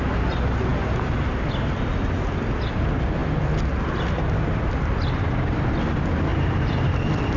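Steady low rumble of wind on the microphone and bicycle tyres rolling on asphalt while riding down a ramp, with faint short high chirps every second or so.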